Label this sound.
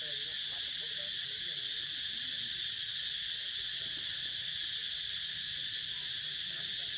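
insects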